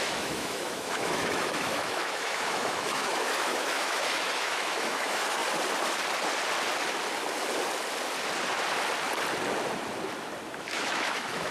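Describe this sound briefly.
Small waves breaking and washing up a sandy beach.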